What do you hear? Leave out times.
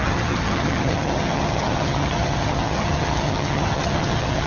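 Electric suburban train approaching slowly, heard as a steady rushing noise over a low rumble.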